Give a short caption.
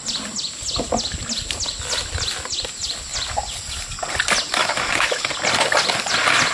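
Water splashing and knocking in irregular bursts with scattered sharp clicks, as catfish are caught and handled in a pond.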